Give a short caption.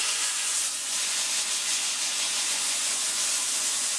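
Fiber laser cutting machine cutting 1 mm galvanized steel sheet: a loud steady hiss of assist gas jetting from the cutting head's nozzle.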